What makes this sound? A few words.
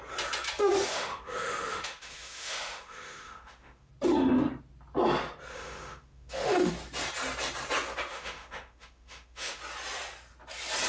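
breathing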